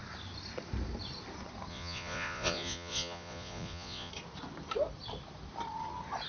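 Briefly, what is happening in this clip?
Rabbit feeding from a bowl of mixed grain and pellets: faint rustling and nibbling.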